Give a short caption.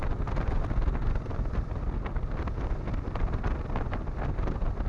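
On-board sound of an Aprilia maxi-scooter riding along, its engine running under heavy wind noise on the microphone.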